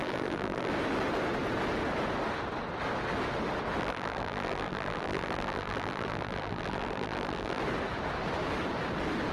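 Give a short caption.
Loud, steady wind rush over the microphone of a motorcycle riding at highway speed, mixed with the bike's engine and road noise.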